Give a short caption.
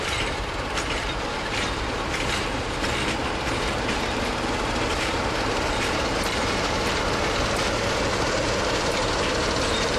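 Railway passenger coaches rolling past close by, their wheels clacking over rail joints in a run of clicks.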